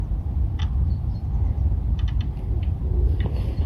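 A few faint, sharp clicks from a fishing rod and reel being handled, three of them in quick succession a little after two seconds in, over a steady low rumble.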